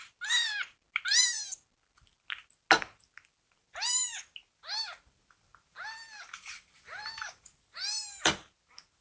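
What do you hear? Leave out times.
Very young tabby kitten mewing over and over.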